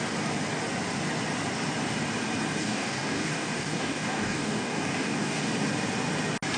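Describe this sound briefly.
An engine idling steadily, with a constant high whine over it.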